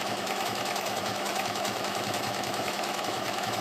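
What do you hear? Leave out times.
Singer 20U industrial zigzag sewing machine running steadily, stitching a dense zigzag satin stitch through a felt appliqué, with a fast, even needle rhythm and no pauses.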